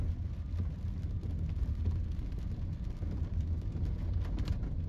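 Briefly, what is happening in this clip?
Steady low rumble of a car driving on a wet road, heard from inside the cabin, with rain on the car and a few scattered sharp taps.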